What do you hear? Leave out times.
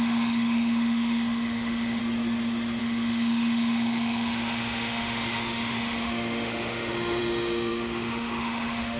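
Mini rice mill plant machinery running.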